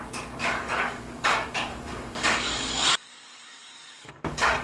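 DeWalt cordless drill driving screws into a cabinet hinge, run in short trigger bursts several times a second. The sound cuts off abruptly about three seconds in and returns briefly near the end.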